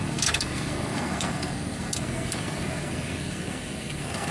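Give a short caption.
Single-cylinder diesel engine of a two-wheel hand tractor running.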